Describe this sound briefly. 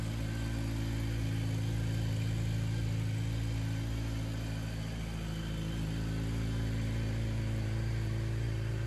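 Honda CBR1100XX Super Blackbird's inline-four engine idling steadily through its stock silencer.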